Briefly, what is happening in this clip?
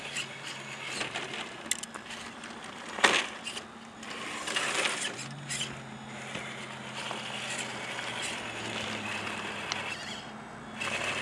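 Electric motors of radio-controlled scale rock-crawler trucks whining at low speed, the pitch stepping up and down with the throttle, while the tyres crunch and scrabble over rocks and gravel.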